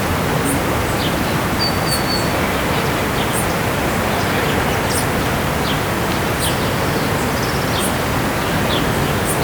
Molini di Triora IM, Italien - Molini di Triora, Via Case Soprane - In the morning
[Hi-MD-recorder Sony MZ-NH900, Beyerdynamic MCE 82]